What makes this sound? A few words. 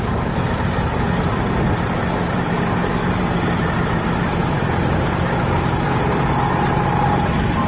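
truck engine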